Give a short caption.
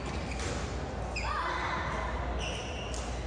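Badminton rally.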